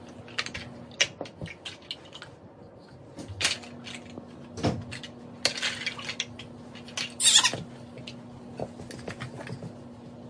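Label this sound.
toy blocks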